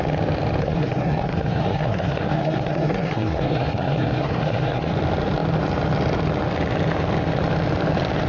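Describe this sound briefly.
Junior dragsters' small single-cylinder engines idling together at the starting line, a steady, even chugging with no revving.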